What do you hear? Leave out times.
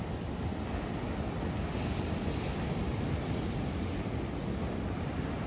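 Ocean surf washing onto a beach: a continuous rush of breaking waves that slowly swells and eases, with some wind noise on the microphone.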